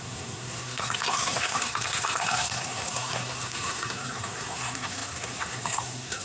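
Red wine poured into a wine glass: a trickling splash starting about half a second in and stopping about five and a half seconds in, over a steady low hum.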